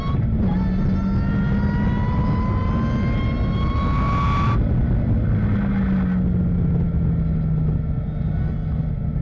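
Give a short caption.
Ariel Atom race car's engine heard onboard at speed.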